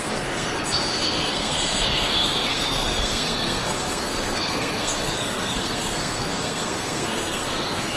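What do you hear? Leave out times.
Birds chirping and calling now and then over a steady rushing background noise.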